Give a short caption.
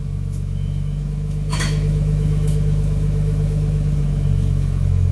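Nissan Skyline R32 GTS-t's RB20DET turbocharged inline-six starting up through its HKS Hi-Power exhaust, mid muffler still in place.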